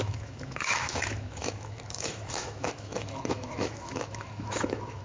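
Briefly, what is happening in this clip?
Close-up chewing and crunching of fried rice and onion crackers eaten by hand.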